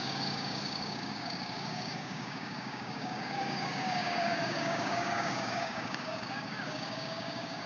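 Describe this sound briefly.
Go-kart engines running on the track, their pitch rising and falling with the throttle.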